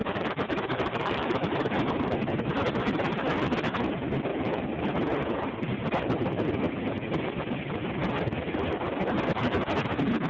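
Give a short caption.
Motorboat underway at speed: a steady engine drone and hull rushing over the water, mixed with heavy wind buffeting the phone's microphone.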